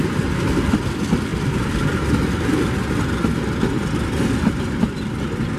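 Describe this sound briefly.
KAI CC 201 diesel-electric locomotive and its passenger coaches rolling past close by, with a steady rumble of the engine and wheels clattering over the rails.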